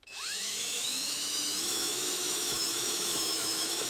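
Power drill with a step bit cutting a 3/8-inch hole through the steel trunk floor of an E36 BMW. It spins up a moment in with a rising whine, then runs steadily.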